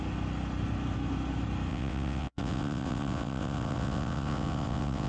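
An engine idling steadily. The sound drops out briefly at a cut about two seconds in, then an engine carries on idling.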